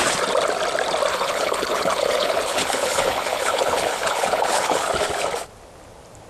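Meltwater stream trickling steadily, with conifer branches brushing and crackling past in the first moment; the sound cuts off abruptly about five and a half seconds in.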